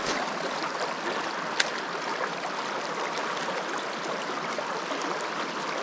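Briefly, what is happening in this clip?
Small mountain trout stream rushing steadily over rocks.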